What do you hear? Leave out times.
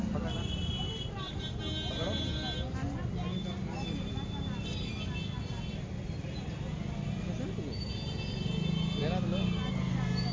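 Street traffic running steadily.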